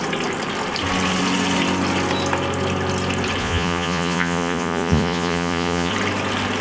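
Flour-coated tilapia pieces deep-frying in hot oil in a small saucepan: a steady, busy sizzling and bubbling, with a low hum underneath and a couple of light clicks about four and five seconds in.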